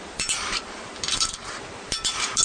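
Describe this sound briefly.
Click-type torque wrench ratcheting on cylinder head bolts: repeated bursts of fast ratchet clicks as the handle swings back between pulls, with a few sharper single clicks among them. This is the head bolts being tightened to their torque spec.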